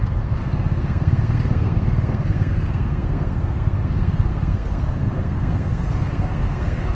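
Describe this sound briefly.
City street ambience with a steady low rumble of motor traffic.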